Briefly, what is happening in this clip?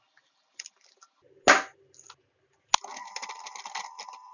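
Paper butter wrapper crinkling and crackling as it is unwrapped.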